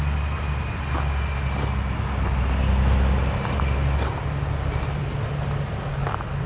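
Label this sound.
wind noise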